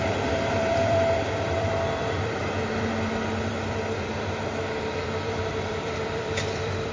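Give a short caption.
Diesel engine of a tracked log loader running steadily while it loads logs onto a log truck.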